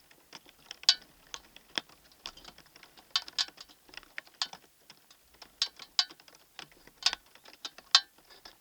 Lithuania, Nolenai, found object: empty beer can
contact microphone on empty beer can..rain is starting
April 2012